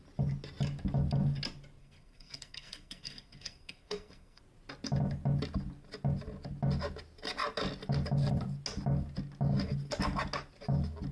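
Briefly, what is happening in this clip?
Controls of a Singer 449 sewing machine being worked by hand.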